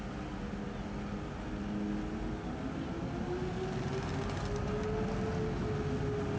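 Marine diesel engine of a ship or harbour tug running with a steady drone. Its pitch rises about a third of the way in and then holds as the engine speeds up.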